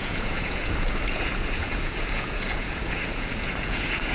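Seawater lapping and sloshing around a waterproof action camera held at the surface, with a few small splashes.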